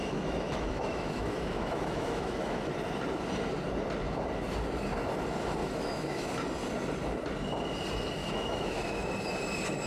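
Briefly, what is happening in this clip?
Alstom R160A subway train pulling slowly into an underground station: a steady rumble of wheels on rail with a few sharp clacks over the rail joints.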